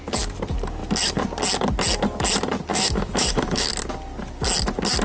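Hand ratchet clicking in quick irregular runs as screws are backed out of the lid of the ECU and TCU box.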